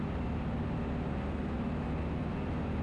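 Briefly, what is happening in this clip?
A small shuttle boat's engines running steadily under way, a constant low drone, with the rush of the churning wake and wind over the open stern deck.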